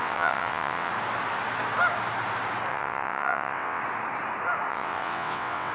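Canada geese honking: four short calls spaced a second or so apart, over steady background noise.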